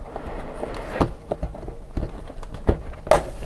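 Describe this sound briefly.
A metal medallion being handled and pressed into a plastic binder slot: light taps, rustles and small clicks.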